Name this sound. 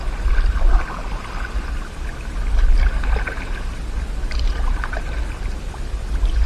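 kayak paddle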